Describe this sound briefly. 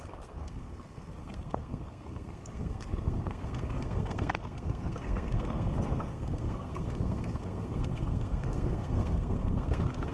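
Mountain bike (Santa Cruz Bronson) rolling fast down a dirt singletrack: wind buffeting the camera microphone and tyre rumble, with scattered clicks and rattles from the bike.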